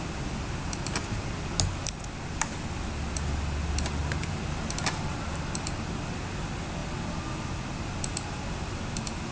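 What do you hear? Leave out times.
Irregular clicks of a computer keyboard and mouse, scattered through the stretch, over a steady low hum and hiss.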